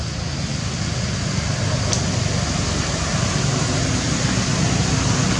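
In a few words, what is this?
motorbike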